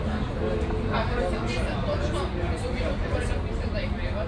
Ljubljana main station - cafe ambience
coffee break a Ljubljana main station
(Sony PCM D50, OKMII)
Ljubljana, Slovenia